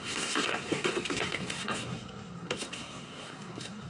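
A small paper envelope being folded in half and pressed flat by hand, giving soft rustling and crinkling with small ticks. It dies down after about two seconds.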